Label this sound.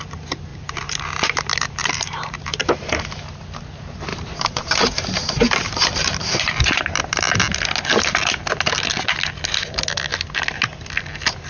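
plastic packaging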